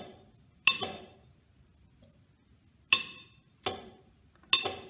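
A/C compressor clutch hub snapping onto the pulley as the clutch coil is switched on and off with jumper wires: six sharp metallic clacks, each with a short ring. The air gap is set far too wide, about 60 thousandths, so the hub pulls in at an angle and engages on one side only.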